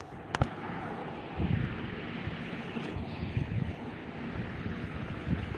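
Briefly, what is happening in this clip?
Steady rushing noise with low buffeting on a phone microphone, like moving air blowing across it.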